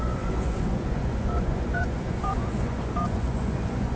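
Touch-tone keypad beeps as a number is dialed on a mobile phone: four short two-tone beeps about half a second apart, over a low steady hum.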